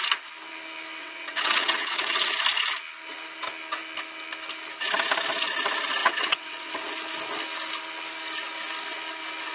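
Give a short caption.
Hand filing on a steel blacksmith's hammer-chisel head held in a bench vise.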